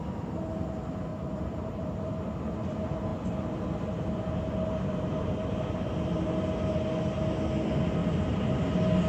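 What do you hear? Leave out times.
Electric multiple-unit passenger train approaching along the platform: a steady rumble from the wheels on the rails, with a constant whine from the motors.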